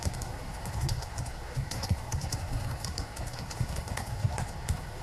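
Typing on a computer keyboard: an irregular run of keystroke clicks over a steady low hum.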